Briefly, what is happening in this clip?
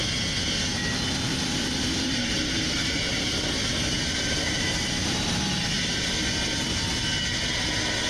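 Porter-Cable 14-inch metal dry-cut saw with a Steel Max blade cutting steadily through a Grade 8 steel bolt: a continuous, even cutting noise.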